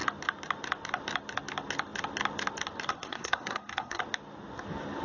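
Metal spoon clicking rapidly against a glass bowl while curd is stirred into green coriander chutney, several sharp clicks a second, easing off briefly a little after the middle.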